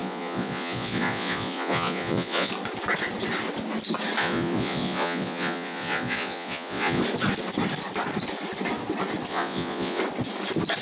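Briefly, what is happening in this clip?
Two small dogs play-fighting.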